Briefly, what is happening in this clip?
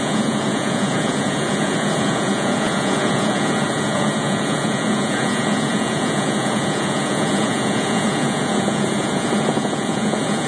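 Steady engine noise of a small aircraft in flight, heard from inside the cabin.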